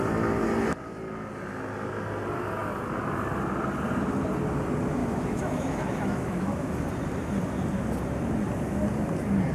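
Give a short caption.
City street ambience.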